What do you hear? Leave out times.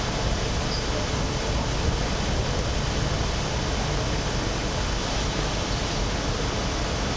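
Commuter train running at speed, heard from inside the passenger car as a steady rumbling rush of wheel and track noise.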